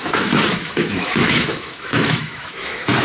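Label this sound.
footsteps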